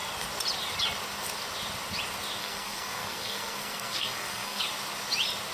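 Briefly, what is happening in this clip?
Small songbirds giving short, high chip notes, scattered irregularly over a steady faint hiss.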